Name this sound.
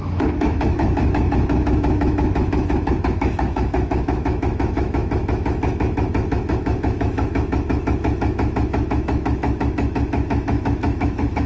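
hydraulic breaker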